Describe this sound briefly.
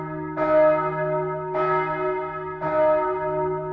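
Church bells of the Neumünster collegiate church in Würzburg ringing.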